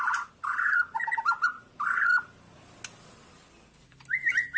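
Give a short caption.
White-rumped shama singing: a varied run of whistled phrases, rising and falling notes and quick trills.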